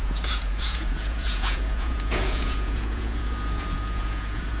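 Microfibre cloth wiping over car paint and glass: several short brushing swishes, mostly in the first three seconds, over a steady low hum.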